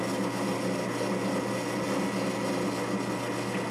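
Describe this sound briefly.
A few light clicks.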